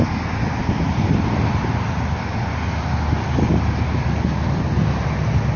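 Wind buffeting the microphone with a low, gusty rumble, over a steady hum of road traffic.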